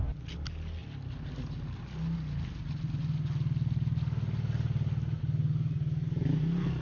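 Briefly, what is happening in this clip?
A small motorcycle engine running close by, its pitch rising and falling several times as it is throttled.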